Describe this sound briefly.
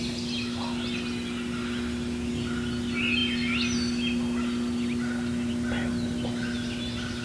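Wild turkeys calling in the field, a gobbler's gobble among them, over steady songbird chirping and a low steady hum.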